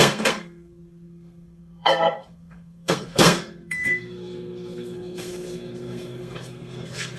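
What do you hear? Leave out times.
Microwave oven being started: its door opens with a clunk, something clatters inside, the door shuts with a loud bang, a short keypad beep sounds.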